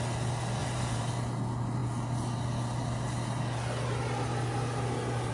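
Steady hiss of propane flowing from a propane melting furnace's burner over a constant low hum, with a butane torch lighter held to it to light it. A brief sharp noise comes near the end.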